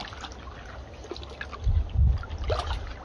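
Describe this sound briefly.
Canoe paddle strokes in still swamp water: water dripping and trickling off the paddle blade with scattered small splashes.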